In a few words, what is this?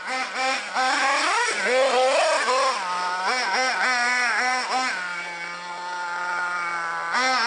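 nitro RC engine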